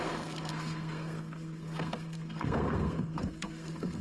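Kayak on calm water: a steady low hum runs throughout, with light water sounds and a few knocks against the hull, the loudest a thump about two and a half seconds in.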